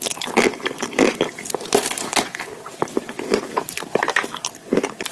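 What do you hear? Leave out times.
Close-up bites and chewing of a chocolate-shelled ice cream bar on a stick: the hard chocolate coating cracks in sharp, irregular snaps, with softer chewing in between.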